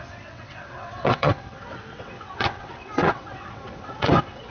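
Sharp clicks and knocks of tools on the plastic back cover of a 20-inch Star Coby LED TV as it is being opened: a quick pair a little over half a second in, two more in the middle, and the loudest about three and a half seconds in.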